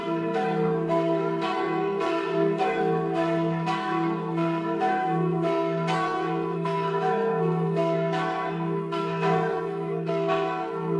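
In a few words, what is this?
church bell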